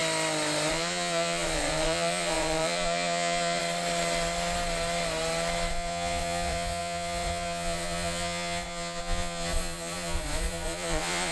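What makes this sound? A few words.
chainsaw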